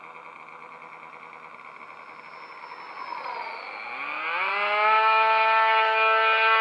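Freewing F-18C RC jet's 90 mm electric ducted fan whining faintly at a distance, then spooling up about four seconds in: a fast-rising whine that settles into a loud, steady high-pitched whine with many overtones as the jet pulls up into a climb at high throttle.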